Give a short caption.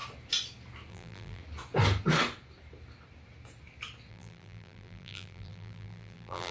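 Short, sharp huffs of breath and mouth noises from people eating cheese toast, with no words.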